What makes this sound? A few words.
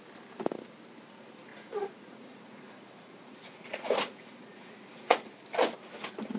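baby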